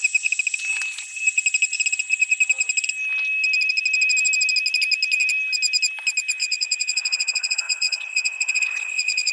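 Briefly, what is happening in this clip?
Dremel 4000 rotary tool running at high speed, sanding EVA foam: a high-pitched whine that flutters in quick pulses.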